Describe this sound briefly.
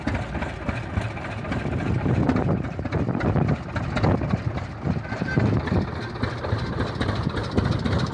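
Old kerosene-burning tractor engines running. First comes a steady low hum.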